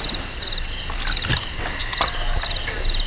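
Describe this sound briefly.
Night insects chirping in a steady chorus.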